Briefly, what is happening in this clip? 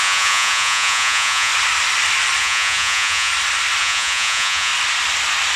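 Several Märklin H0 model trains running on Märklin C-track laid on a wooden floor: a steady rushing of wheels and motors over the plastic track, with a low rumble underneath.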